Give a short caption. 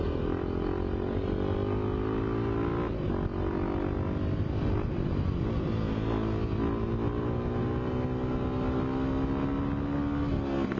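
Dirt bike engine revving up and down over and over.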